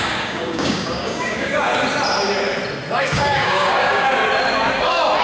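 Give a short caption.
A basketball being dribbled on a hardwood gym floor, with players and spectators calling out in the echoing gym.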